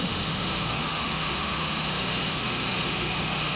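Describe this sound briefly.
13 HP Honda engine of a band sawmill running, with scattered sharp clicks and knocks.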